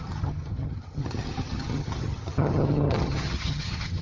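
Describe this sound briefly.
Snowboard sliding and scraping over hard-packed snow and along a terrain-park box, with wind buffeting the rider's mouth-mounted GoPro. The noise comes in irregular rushes.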